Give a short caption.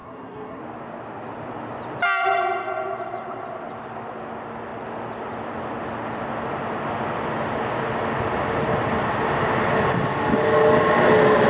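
Freight train of hopper and tank wagons rolling past.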